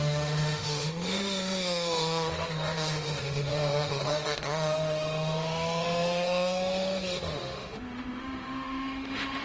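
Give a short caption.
Competition car's engine revving through a slalom course, its note climbing and dropping several times as the throttle is worked between the cones.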